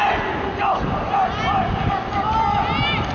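Players and spectators shouting as a football play is snapped and run, in several short yells over crowd noise, with a longer, rising-and-falling yell near the end.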